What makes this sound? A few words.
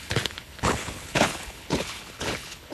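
footsteps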